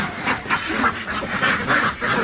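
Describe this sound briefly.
A large flock of domestic ducks quacking, many calls overlapping continuously.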